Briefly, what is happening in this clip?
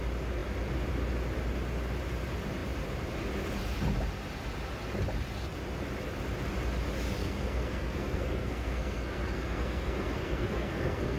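Steady low rumble of a car driving at highway speed, heard from inside the cabin: tyre and road noise with the engine underneath.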